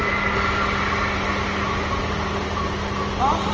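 Steady low room noise with a constant hum. Near the end a short, wavering high-pitched call begins.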